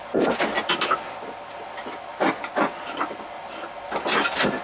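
Hand tools knocking and scraping on a wooden rail as it is marked out with a square and a marking tool. The sound comes as three short clusters of clicks and knocks: one shortly after the start, one in the middle and one near the end.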